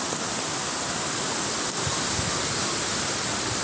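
Storm-swollen floodwater rushing steadily down a concrete drainage channel.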